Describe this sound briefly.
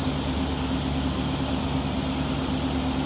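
Sliding-table panel saw running with a steady, loud drone and hum.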